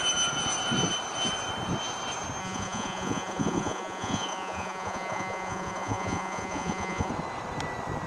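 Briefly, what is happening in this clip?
Electric ducted fan of a HABU 32 RC jet (Tamjets TJ80SE fan driven by a Neu 1509 motor) whining high overhead in flight.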